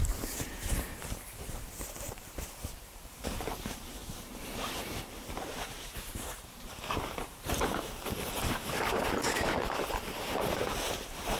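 Handling noise of cross-stitch fabric and a fabric project bag: a soft knock at the start, faint rustling, then a louder stretch of rustling and crinkling about seven and a half seconds in.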